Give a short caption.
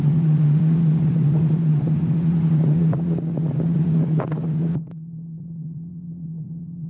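Motorboat engine running steadily at towing speed, a constant low drone, under the rush of wind and churning wake water.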